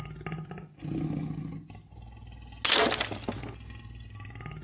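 Lion growling and roaring, with a sudden glass-shattering crash about three seconds in.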